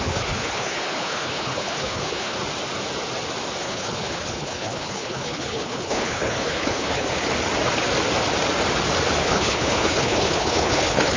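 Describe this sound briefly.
Mountain river rushing over boulders, a steady roar of water whose tone shifts abruptly a few times.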